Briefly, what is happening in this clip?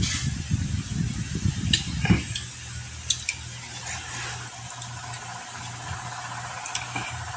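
Close-up eating sounds: chewing crispy deep-fried pork belly (lechon kawali), with many small clicks and mouth smacks, over a steady electric fan hum.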